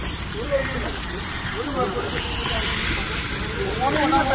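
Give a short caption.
Steady hissing rush of a bus on fire, burning fiercely.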